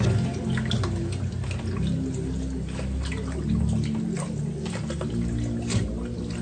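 Scattered water drips and small splashes in a stainless-steel kitchen sink, with a louder knock just after the start and another about six seconds in.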